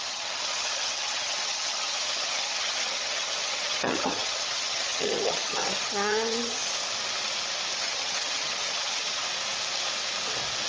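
Raw chicken pieces and an onion, tomato and spice mixture sizzling steadily in a pot on the stove, with a single knock about three and a half seconds in.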